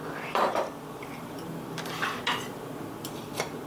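Measuring spoon clinking against a glass jar and an enamel mixing bowl as baking soda is measured out: two sharp clinks about half a second in, two softer ones a little after two seconds, and a faint one near the end.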